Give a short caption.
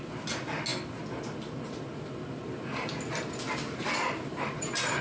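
Huskies vocalizing as they play-fight.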